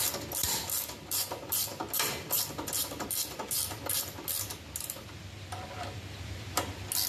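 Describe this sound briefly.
Ratcheting wrench backing out a frame bolt.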